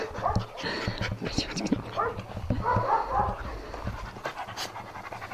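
A dog panting close by, with irregular rustling as its shedding coat is groomed and loose fur is pulled out.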